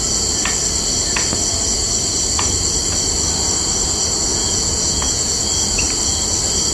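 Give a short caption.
Steady, high-pitched trilling of insects, with a few faint short clicks scattered through it.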